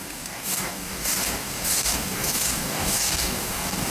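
A comb drawn through a long ponytail of hair in about five soft, scratchy strokes, one every half second or so, being used to detangle it.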